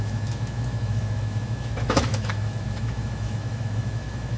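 Shop room tone: a steady low hum, with two brief clatters, one about one and a half seconds in and one near the end.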